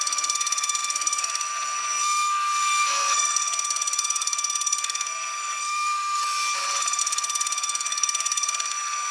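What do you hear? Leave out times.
CNC milling machine cutting steps into a metal step block with an end mill.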